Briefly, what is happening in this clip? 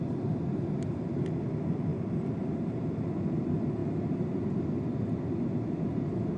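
Steady low rushing drone of a passenger jet's cabin, engine and airflow noise, holding level throughout.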